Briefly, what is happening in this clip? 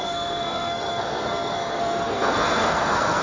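Electric ducted fan of a Techone Neptune flying wing running at a steady high-pitched whine, heard close-up from just behind the fan.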